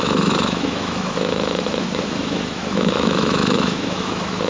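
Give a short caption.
Orange tabby cat purring steadily, the purr swelling and easing in a regular rhythm with each breath in and out.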